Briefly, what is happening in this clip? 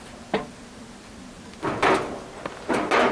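Wooden planks and beams knocking and clattering as they are handled and set down.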